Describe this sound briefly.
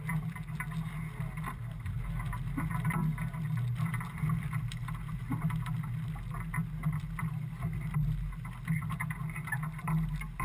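A motor yacht on choppy water: a steady low rumble with wind and water noise, broken by occasional short knocks and rattles.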